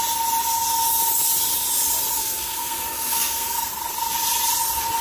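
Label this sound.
airbrush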